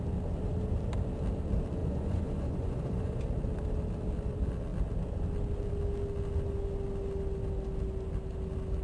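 Loud, steady cabin noise of an Airbus A320 rolling along the runway after landing: a deep rumble from the engines and airframe, with a steady hum on top of it.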